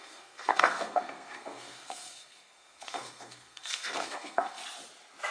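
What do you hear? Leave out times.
Pages of a paperback book being turned and smoothed flat by hand.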